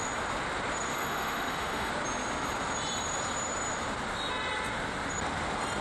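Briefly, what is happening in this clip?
Steady city street traffic noise, an even rumble and hiss with no single vehicle standing out, and a few faint, short high chirps above it.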